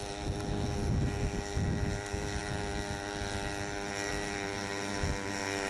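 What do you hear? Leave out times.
Small pocket-bike engine driving an RC speedboat through its gear drive, running at a steady high rev.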